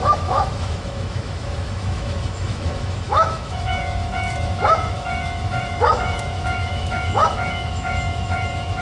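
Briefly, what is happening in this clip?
JNR Class EF58 electric locomotive standing at a platform with its equipment running.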